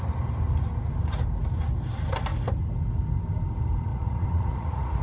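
A steady low background hum, with a few faint plastic scrapes and clicks between about one and two and a half seconds in as the pleated filter is slid back into a nail dust collector.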